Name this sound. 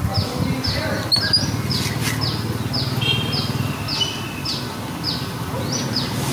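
bird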